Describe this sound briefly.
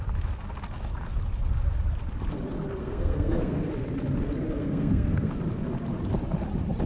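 Wind buffeting the microphone.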